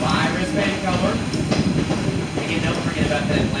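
A passenger train rolling along, a steady rumble and rattle of the coach's wheels and running gear heard through an open window, with voices over it.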